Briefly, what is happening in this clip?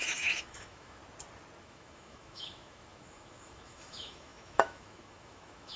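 Aerosol carburetor cleaner spraying through its thin straw into a small-engine carburetor's jets while the rest of the can is emptied.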